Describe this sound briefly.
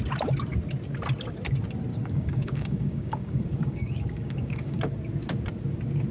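Water lapping against the hull of a small boat, a low, uneven wash, with scattered light clicks and knocks from fishing line and tackle being handled.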